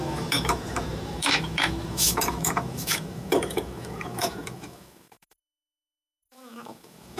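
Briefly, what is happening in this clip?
Sparse, light clicks and taps of the antique lantern's metal parts being handled.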